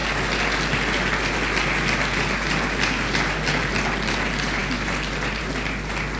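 A congregation applauding: many hands clapping at an even level, tapering off slightly near the end.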